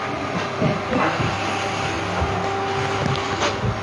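Steady low hiss of room tone with a faint steady hum and a couple of soft knocks near the end.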